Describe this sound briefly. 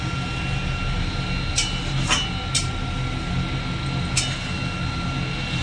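Metal spatula knocking and scraping against an aluminium kadai while stirring a thin yogurt gravy: a dozen or so short sharp clicks spread through. Under them runs a steady low hum with a thin high whine.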